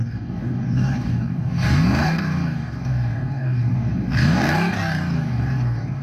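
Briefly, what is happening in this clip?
1989 Chevrolet Silverado's 5.7-litre V8 idling steadily.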